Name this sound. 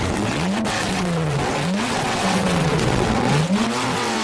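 car exhaust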